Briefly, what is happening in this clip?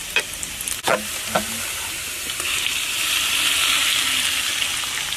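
Hot oil sizzling in a thin aluminium wok as minced garlic fries, with sharp clicks of a metal spoon tapping and scraping the pan.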